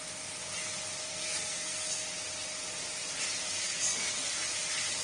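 Masala frying gently in a kadhai, a soft steady sizzle, with a few light scrapes as a wooden spatula stirs in freshly added turmeric.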